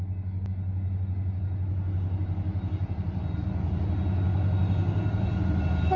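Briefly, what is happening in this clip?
Indiana Rail Road diesel freight locomotive sounding its multi-note air horn.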